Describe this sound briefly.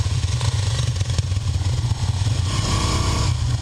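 Dirt bike engine running close to the camera.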